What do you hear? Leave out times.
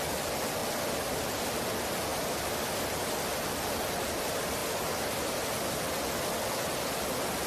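Steady rushing noise of air and jet engines in flight, heard from an aircraft flying alongside F-35 Lightning II fighters.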